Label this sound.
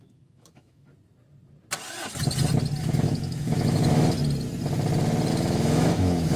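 car engine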